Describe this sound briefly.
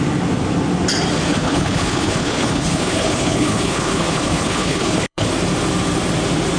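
Intorex multi-purpose CNC wood lathe working a chair-leg blank.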